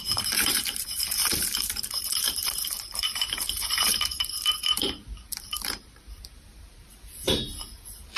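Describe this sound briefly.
A metal spoon scraping and clinking against ceramic bowls as granola clusters are spooned out, with a ringing clink now and then.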